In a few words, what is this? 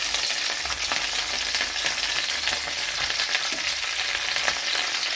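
frying food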